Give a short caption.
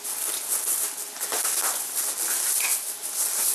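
Cat scuffling with a fabric valerian pillow on a carpet: irregular soft rustling and scratching.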